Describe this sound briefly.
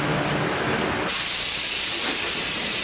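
Shin-Keisei 200 series electric train halting at a platform: a low steady hum.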